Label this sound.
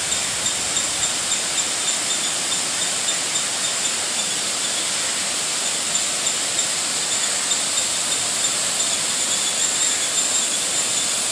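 waterfall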